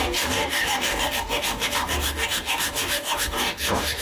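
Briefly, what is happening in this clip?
Flat hand file scraping back and forth across the steel of an axe head clamped in a vise.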